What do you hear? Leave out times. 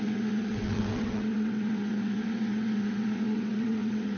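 A 50 hp jet outboard motor running hard on an inflatable boat climbing a shallow riffle, its revs briefly surging and dropping several times over the rapids. Rushing water runs underneath, with a few short thumps.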